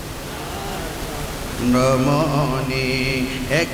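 A man's voice chanting a lament in a wavering, sung tune, holding long notes. It comes in about two seconds in, after a stretch of steady hiss.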